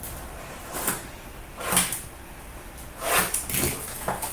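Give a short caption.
Trading cards and a cardboard card box handled on a glass counter: a run of short, scattered taps, slides and rustles as cards are set down and the box is picked up and opened.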